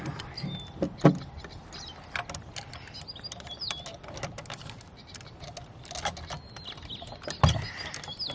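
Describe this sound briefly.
Irregular clicks and knocks from a die-cast First Gear front loader garbage truck model and its toy dumpster being worked by hand, the lift arms pivoting and the bin rattling, with small birds chirping in the background.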